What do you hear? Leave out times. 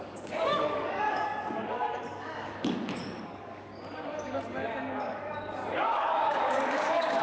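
Basketball being dribbled on a hardwood court, with voices calling out during play, echoing in a large sports hall.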